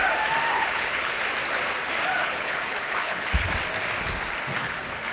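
An audience applauding, the clapping slowly dying down, with a soft low thud about three and a half seconds in.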